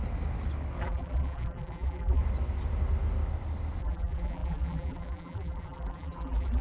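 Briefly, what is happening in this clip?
Diesel engine of a Komatsu D60P bulldozer running with a deep rumble.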